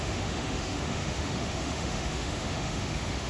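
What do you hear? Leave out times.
Niagara's Horseshoe Falls pouring into its plunge pool: a loud, steady rush of falling and churning water, heaviest in the deep end.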